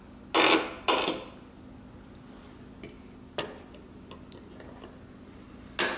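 Metal fork and knife clinking and scraping against ceramic plates and a sauce dish, in several separate short knocks.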